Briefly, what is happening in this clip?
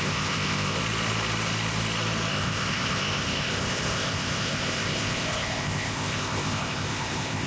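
The engine of a Bomford Turner Flailbot remote-control tracked bank mower running steadily at idle.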